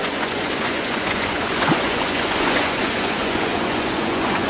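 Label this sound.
rushing noise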